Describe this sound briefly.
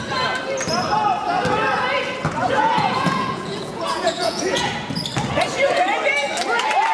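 Basketball game play on a gym's hardwood court: the ball bouncing on the floor, with indistinct shouts and calls from players and the bench throughout.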